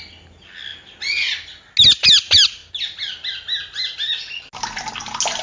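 Parrots squawking and chirping: scattered short chirps, three loud sharp squawks about one and a half seconds in, then a quick run of chattering chirps. A rush of water comes in near the end.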